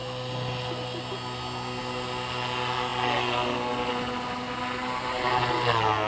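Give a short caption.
Align T-REX 450 electric flybarless RC helicopter in flight: a steady whine of brushless motor and rotor blades.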